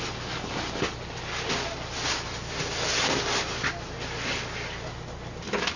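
Nylon backpack and gear being handled: fabric and straps rustling, with several sharp plastic clicks of the pack's buckles and fittings as it is strapped on.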